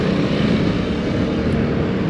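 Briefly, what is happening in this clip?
Vespa GTS300 scooter's single-cylinder engine running steadily while riding along, under a steady rush of wind and road noise.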